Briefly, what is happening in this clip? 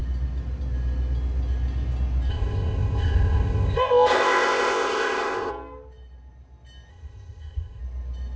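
Train horn blowing.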